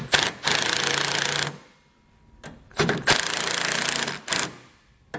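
Milwaukee cordless impact driver running in two bursts of about a second and a half each, driving in mounting screws, with a few light clicks near the end.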